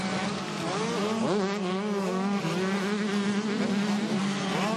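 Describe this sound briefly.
Several 125-class motocross bikes racing past, their engines revving up and down through the gears and overlapping one another throughout.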